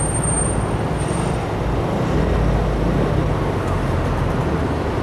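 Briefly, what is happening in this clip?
Steady city street traffic noise from cars and buses passing on the road.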